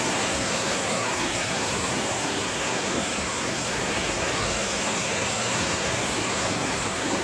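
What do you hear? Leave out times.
Steady rush of whitewater pouring over a low rock ledge.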